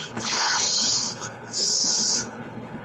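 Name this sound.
breath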